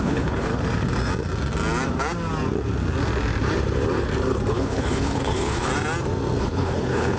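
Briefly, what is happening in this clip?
Many motorcycles and small two-stroke supermotos and scooters revving and pulling away together, their engine pitches rising and falling over one another.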